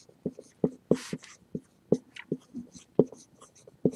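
Dry-erase marker writing on a whiteboard: a quick irregular run of short taps and scratchy strokes from the felt tip as letters are formed, with one longer drawn stroke about a second in.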